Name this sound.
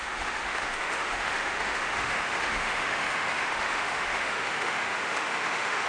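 applause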